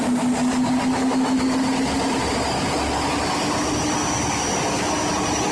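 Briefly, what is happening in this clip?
MAN D2842 V12 twin-turbo marine diesel engine running loudly and steadily.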